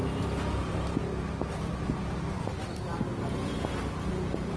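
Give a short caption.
Street ambience in a narrow lane: a steady low rumble of motorbike and traffic engines.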